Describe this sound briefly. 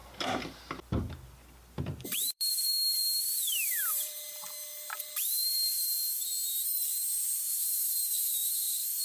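A few knocks and clicks of handling.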